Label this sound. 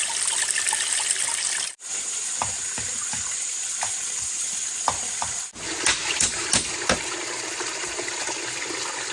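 chopping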